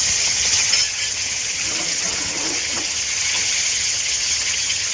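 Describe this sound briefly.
Whole masala-coated fish shallow-frying in hot oil on a flat tawa, a steady sizzle.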